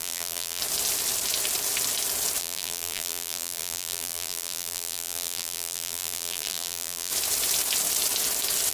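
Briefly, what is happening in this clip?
Steady rain: an even, high-pitched hiss of many fine drops, with sharper single drop ticks scattered throughout.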